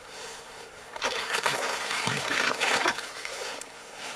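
Shallow seawater splashing and sloshing for about two seconds, starting about a second in, with a few sharp clicks.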